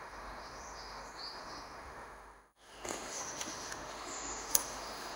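Woodland ambience: a steady background hiss with small birds chirping in short, high notes. The sound breaks off briefly just under two and a half seconds in and resumes, and a single sharp click comes about four and a half seconds in.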